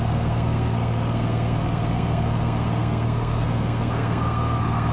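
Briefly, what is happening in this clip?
Single-engine piston light aircraft's engine and propeller droning steadily in cruise, heard inside the cabin.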